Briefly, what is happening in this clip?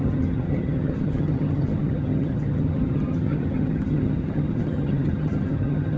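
Steady roar inside a jet airliner's cabin during the approach to landing, engine and airflow noise heard from a window seat beside the engine, with a constant low drone.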